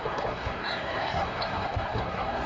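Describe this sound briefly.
A basketball being dribbled on a hardwood court, a few low thumps over the hush of a quiet arena crowd.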